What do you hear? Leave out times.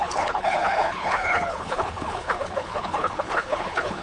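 A large flock of chickens clucking continuously.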